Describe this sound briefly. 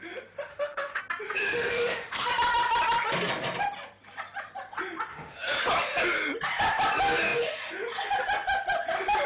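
A man coughing and gagging on a mouthful of ground cinnamon during the cinnamon challenge, mixed with bursts of laughter.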